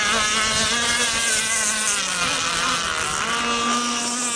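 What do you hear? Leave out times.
Radio-controlled model racing boats running flat out on open water, their motors giving a continuous high whine that wavers up and down in pitch as they throttle and pass.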